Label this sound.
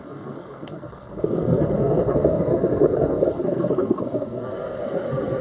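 underwater bubbles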